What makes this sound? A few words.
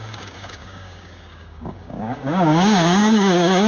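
dirt bike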